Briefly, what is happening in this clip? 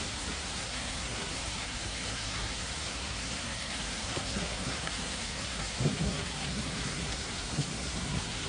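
Steady rain.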